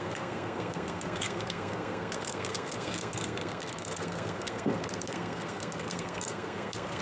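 Plastic candy wrapper crinkling and crackling as fingers twist open a Pulse hard candy, with one sharper knock a little past halfway.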